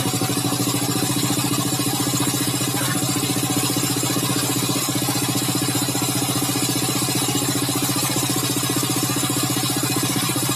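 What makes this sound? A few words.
motorcycle engine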